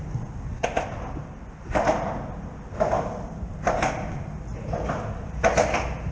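Choppy water slapping against the hull of a fishing kayak in sharp knocks, about one a second, each with a short splashy tail, over a steady low rumble of wind on the microphone.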